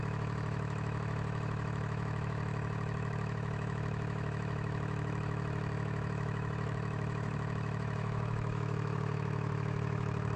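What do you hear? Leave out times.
Detroit Diesel 3-53T three-cylinder two-stroke turbocharged diesel idling steadily, warming up after a cold start at about freezing. The idle hunts slightly, which the owner puts down to an unlocked lock nut on the governor buffer screw.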